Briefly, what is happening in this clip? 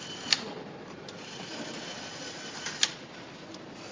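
Motorcycle engine assembly hall ambience: a steady machine and hall noise with sharp metal clinks of parts and tools.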